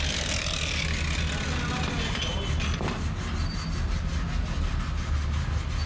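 Steady low mechanical rumble, with a high hiss that fades out about a second in and two sharp knocks about half a second apart near the middle.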